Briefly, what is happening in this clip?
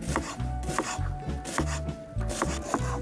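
Kitchen knife cutting onion on a wooden cutting board: about eight sharp knocks of the blade against the board, spaced unevenly.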